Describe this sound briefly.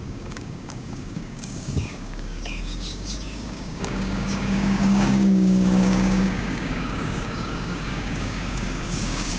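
A motor vehicle passing close by on the road.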